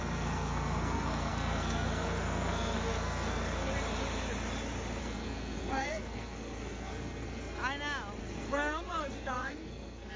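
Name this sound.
lawn mower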